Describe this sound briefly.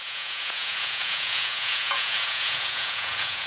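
Thin slices of wagyu beef sizzling on a hot griddle plate as tongs lay them down and lift them; a loud, steady frying hiss.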